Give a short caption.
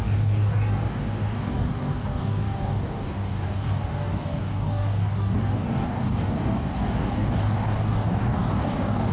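Car engine idling with a steady low hum.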